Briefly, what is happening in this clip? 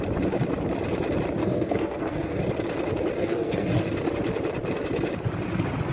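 Bamboo train (norry) running along a narrow-gauge track: a steady mix of its small engine and its wheels running on the rails.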